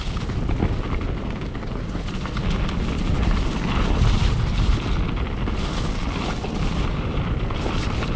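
Mountain bike rolling down a dirt singletrack: tyres crunching over loose gravel and leaves with many small ticks and rattles from the bike, over a steady low rush of wind on the microphone.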